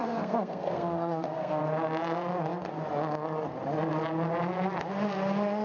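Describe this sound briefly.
Turbocharged World Rally Car engines revving hard as the cars drive the stage, the revs climbing and dropping again and again.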